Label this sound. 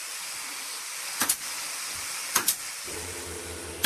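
nail gun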